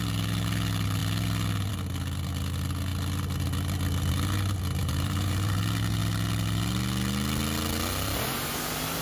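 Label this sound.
race car engine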